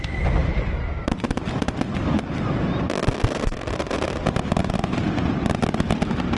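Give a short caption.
Aerial fireworks display by Pirotecnia Valenciana: a dense run of bangs and crackling.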